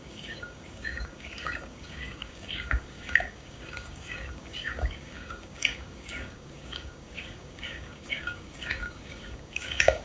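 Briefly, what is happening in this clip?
Silicone spatula stirring raw eggs into thick melted chocolate in a glass bowl.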